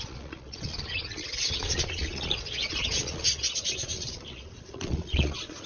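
A flock of budgerigars chattering with rapid high chirps, with wings flapping as birds fly about the aviary. A couple of low thumps about five seconds in.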